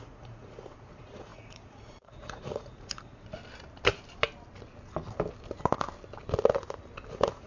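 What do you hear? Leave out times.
Close-miked biting and chewing of a baked clay (terracotta) pot: irregular sharp crunches as pieces are bitten off the broken rim and ground between the teeth.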